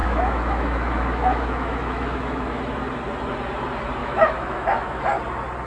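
A dog barking: a few faint short barks, then three sharper barks in quick succession about four to five and a half seconds in. Underneath, a low steady rumble dies away about halfway through.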